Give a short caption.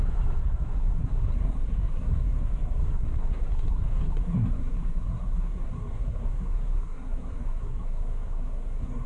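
Toyota FJ Cruiser's 4.0-litre V6 running at low speed with its tyres rumbling over a dirt track, heard from inside the cabin as a steady low drone.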